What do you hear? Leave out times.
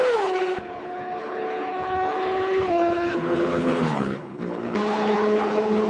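Classic racing motorcycles passing at high speed one after another. Each engine's note drops in pitch as the bike goes by.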